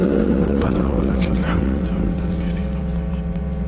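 A man's chanting voice dies away in the room's reverberation over the first two seconds, leaving a steady electrical mains hum from the sound system with a few faint clicks.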